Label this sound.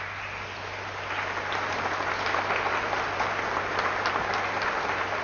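audience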